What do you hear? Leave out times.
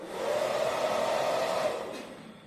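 Automatic bazooka bubble gun's fan whirring as it blows bubbles.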